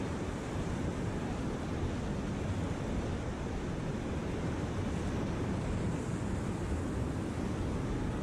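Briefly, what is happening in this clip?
Whitewater rapids of the Beas River rushing steadily around an inflatable raft, a dense unbroken noise of churning water.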